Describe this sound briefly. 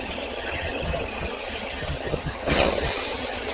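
Steady night-time chorus of crickets and other insects: a high, evenly pulsing buzz.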